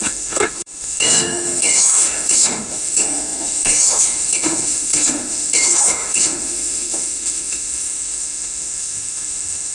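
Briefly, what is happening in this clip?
Metal spatula scraping and stirring diced potatoes and carrots as they fry in an aluminium kadai, over a steady sizzle.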